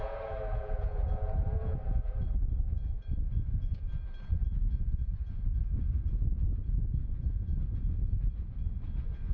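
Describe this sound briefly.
Victorian Railways R class 4-6-4 steam locomotive R761 running at speed.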